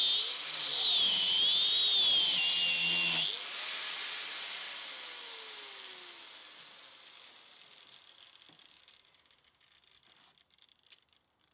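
Bosch 800-watt angle grinder with a 1 mm steel slitting disc cutting into the Barronium-armoured shackle bar of a LiteLok X1 Moto D-lock, its high whine wavering in pitch with the load. About three and a half seconds in it is taken off the cut and switched off, and it winds down with its pitch falling slowly as it fades over several seconds. The cut stops about halfway through the bar because the slitting disc has worn down.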